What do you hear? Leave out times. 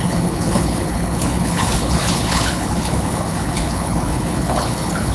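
Kitchen tap running in a thin steady stream, water splashing over hands and dripping into a basin of water as eggs are scrubbed with a sponge, with a few brief clicks and splashes.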